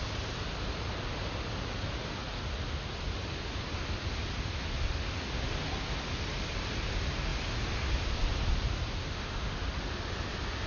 Tandel, Luxemburg - Longsdorf, wind coming up the hill
An einem windigen Sommertag. Der Klang des Windes der den Berg hinaufweht und das Rascheln der Blätter der Bäume und Büsche.
At a windy summer day. The sound of wind coming up the hill and the rattling of leaves from the bushes and trees
7 August 2012, ~13:00